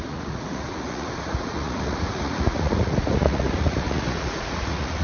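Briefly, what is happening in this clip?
Surf washing onto a sandy beach under wind buffeting the microphone.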